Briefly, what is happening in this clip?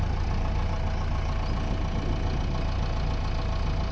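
JCB backhoe loader's diesel engine idling steadily.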